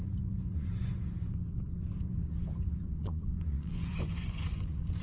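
Steady low hum from the fishing kayak's drive, with a few light clicks. About three and a half seconds in, a higher hissing buzz joins it, and right at the end a man's voice starts to shout.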